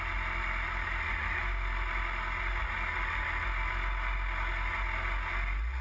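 BMW sport bike's engine running steadily at low revs as the bike rolls slowly, an even low drone with hiss over it.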